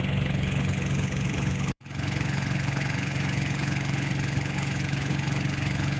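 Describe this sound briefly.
A small wooden boat's engine running steadily at an even pitch under way.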